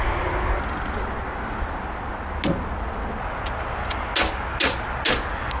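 Hand knocking on the sheet-metal engine bonnet of a Deutz F1L514 tractor: one knock about two seconds in, then three louder knocks about half a second apart, each with a short metallic ring, over a low steady hum.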